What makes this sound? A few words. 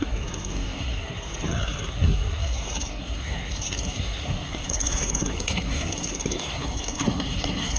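insect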